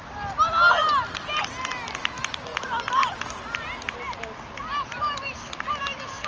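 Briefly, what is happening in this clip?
Short shouts and calls from young players and spectators on a football pitch, many brief overlapping cries around a goal, with wind rumbling on the microphone.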